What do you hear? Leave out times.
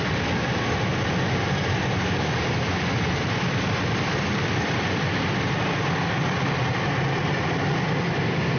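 A long train of open freight wagons rolling past close by: a steady, loud rush and rattle of steel wheels on the rails.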